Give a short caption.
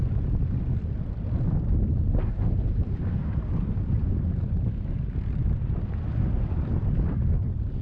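Wind buffeting the microphone over the steady drone of a boat's twin outboard motors and water rushing past the hull, a continuous low rumble with no break.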